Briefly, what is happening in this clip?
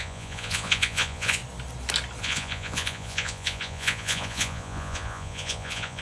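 Paper rustling and crinkling as pieces of vintage-style paper ephemera are handled, slid and pressed down on a journal page, with many small taps and ticks.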